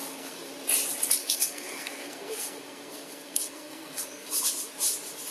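Dry leaf litter rustling and crunching in short crackly bursts as macaques move over it, several times over a steady low hum.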